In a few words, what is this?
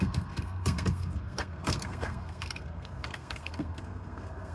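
door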